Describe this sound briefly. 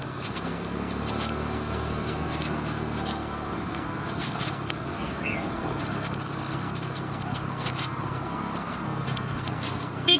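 Honda Dio 109 cc scooter's single-cylinder engine running while riding, its pitch stepping up and down a little with speed, with scattered clicks and rattles.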